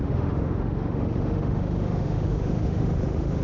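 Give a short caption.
Go-kart engine running under load on a track, heard from the driver's seat.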